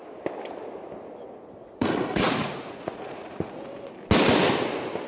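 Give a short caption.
Aerial fireworks going off one after another: sharp bangs of shells bursting, each trailing off.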